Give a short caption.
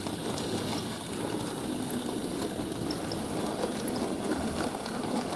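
OO-gauge model steam tank locomotive, a North Eastern Railway E1/J72, running along the track hauling mineral wagons. Its motor and wheels make a faint, steady rumble with light scattered clicks.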